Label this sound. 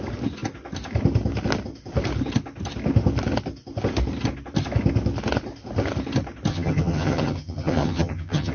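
ABS solenoid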